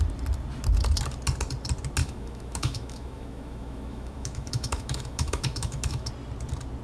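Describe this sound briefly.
Typing on a laptop keyboard: rapid runs of key clicks in three heavy stretches, with a dull low thud under the fastest runs, alternating with slower, sparser keystrokes.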